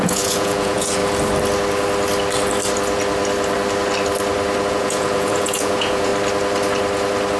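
Close-miked eating sounds: a person chewing a bite of flaky pastry with ketchup, with scattered short, wet mouth clicks and smacks, the loudest just after the start. A steady hum runs underneath.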